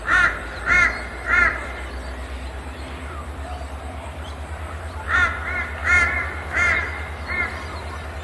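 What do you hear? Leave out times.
A crow cawing: short harsh calls in runs of two to four and some single calls.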